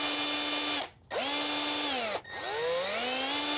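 Cordless drill spinning a car's vehicle speed sensor shaft in three short runs, to test the sensor's output. Each time the motor whine rises in pitch as it spins up; the first and last runs cut off suddenly with a click, the middle one winds down.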